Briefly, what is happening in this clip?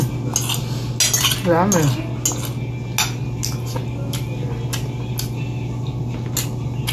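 Metal spoon and fork clinking and scraping against a ceramic dinner plate in scattered, irregular clicks, over a steady low hum.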